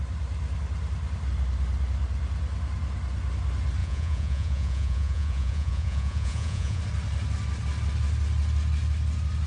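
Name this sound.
diesel locomotive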